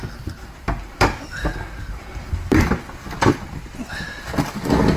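Scattered clicks and knocks of metal oven-door parts being handled as the door hinge is taken off, with one sharper knock about halfway through and a rustle of handling near the end.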